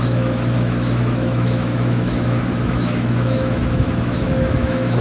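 Colored pencil scratching on paper in many quick back-and-forth shading strokes, over a steady low hum.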